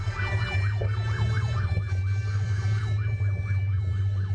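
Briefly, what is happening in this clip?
Fire engine sirens yelping in rapid repeated rising sweeps, over a steady low rumble.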